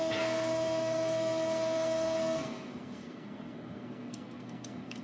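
Finn-Power hydraulic hose crimping machine running with a steady, pitched whine, which cuts off abruptly about two and a half seconds in, leaving a quieter low hum.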